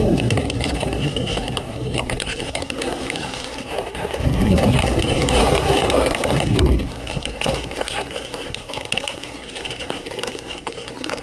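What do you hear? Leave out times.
2011 Cannondale mountain bike riding down a dirt trail: wind rushing over the microphone and tyres on dirt, with frequent rattles and clicks from the bike over bumps.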